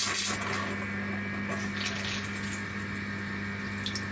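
Flood coolant running from a flexible nozzle onto the mill's cutter and workpiece, a steady splashing of liquid over the steady hum of the coolant pump. The splashing is a little louder in the first half second as the nozzle is aimed.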